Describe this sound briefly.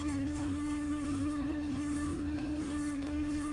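Woodturning lathe's motor running with a steady whine.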